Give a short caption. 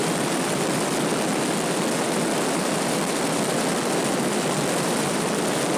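Piper PA-32 single-engine six-cylinder piston aircraft in flight: a steady, unchanging drone of engine and propeller mixed with air rushing past a camera mounted outside under the wing.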